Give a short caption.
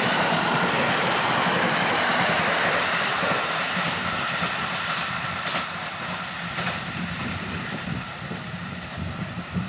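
Electric commuter train passing close by, its wheels clicking rhythmically over the rail joints, the noise fading as the last cars go away.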